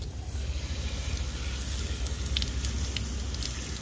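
Garden hose spray nozzle shooting a steady jet of water onto a pumpkin and paver stones, a continuous hiss.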